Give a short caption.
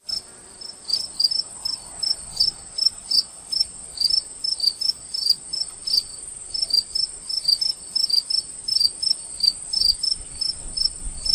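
Insects chirping.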